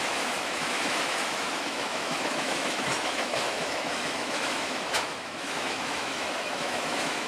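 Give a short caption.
Union Pacific autorack freight cars passing close at speed: a steady rumble and rattle of steel wheels on rail, with clicking over the rail joints. One sharp click late on.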